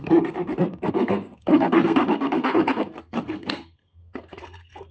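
Knife blade scraping and cutting around the rim of a plastic whey-protein tub to open its sealed mouth: a run of quick, rough, irregular scraping strokes. After about four seconds it thins out to a few fainter scrapes.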